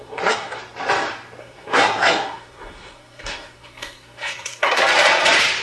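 A metal sheet pan with a wire rack being handled and set down on a granite counter. A series of short clatters and scrapes, the longest and loudest near the end as the pan lands.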